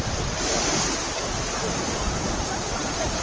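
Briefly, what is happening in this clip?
Sea surf breaking and washing around the shallows, a steady rushing noise.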